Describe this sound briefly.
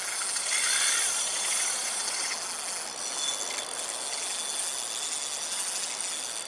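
Steady hiss of running water at the bank.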